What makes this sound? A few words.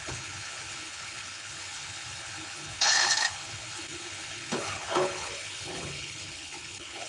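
deep frying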